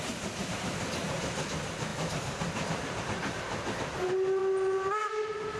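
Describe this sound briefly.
Steam locomotive running with a steady rumbling noise.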